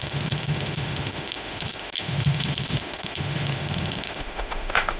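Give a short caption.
VEX IQ controller being reassembled by hand: faint, scattered clicks and knocks of the plastic shell being handled and fitted together, with a few abrupt breaks where the fast-forwarded footage is cut.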